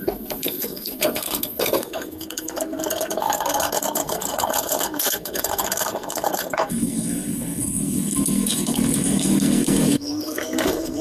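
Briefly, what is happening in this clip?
Irregular clicks, knocks and scrapes of a rice cooker being reassembled by hand: its aluminium heating plate and white plastic body bump and rub together, and a screwdriver works at screws in the plastic housing.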